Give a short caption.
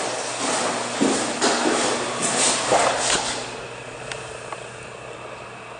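Footsteps and rustling movement in an empty room.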